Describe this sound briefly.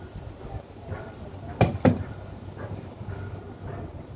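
A few short knocks and clatters from handling quick-release bar clamps and tools on a wooden work table.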